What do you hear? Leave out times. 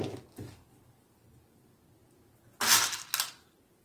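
Two short bursts of rustling and clicking from plastic beads being handled: a beaded cap laid down on a crinkly woven plastic sheet.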